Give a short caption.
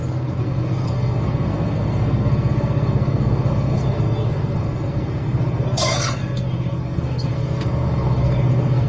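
A moving road vehicle heard from inside: a steady low engine and road drone while driving.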